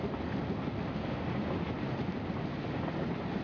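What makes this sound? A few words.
freight train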